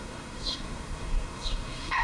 Unnamed Road, Isle of Islay, UK - Domestic soundscape of choughs and jackdaws at Kilchoman Church
unattended overnight recording of choughs nesting in Kilchoman Church, Islay. You can hear the wing beats, calls and footsteps as they go about their domestic business. I used Roland CS 10EM as a spaced pair to an Olympus LS-5. This is a short clip from the whole recording. No editing except extraction and fade out.
May 30, 2018
Since first posting this I have changed the recording title on the advice of a knowledgeable friend, Simon Elliott of the WSRS who says this is "a chough calling in the background (possibly juvenile, although young jackdaws can sound surprisingly choughy and I've been caught out before on Colonsay). I suspect that all the near-field stuff - definitely the calls, but also wings and footfalls are from jackdaw."